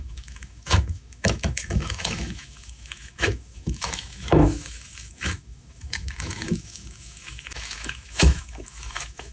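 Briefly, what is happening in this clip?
Glossy slime being mixed and worked by hand, giving a dense, irregular run of sticky crackles, clicks and pops.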